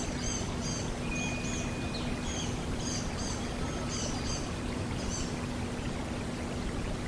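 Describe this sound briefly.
Forest stream rushing steadily over rocks.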